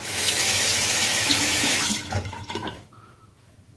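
Bathroom sink tap running into the basin for about two seconds, then stopping, during a wet shave.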